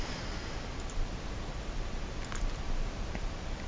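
A few faint computer mouse clicks over low, steady room hiss.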